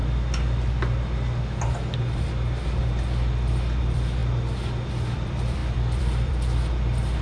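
A steady low mechanical hum throughout, with a few light clicks in the first couple of seconds and the faint rustle of a gloved hand stirring dry ground spices in a stainless steel bowl.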